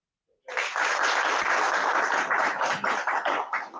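A small group applauding. The clapping starts about half a second in and thins into scattered claps near the end.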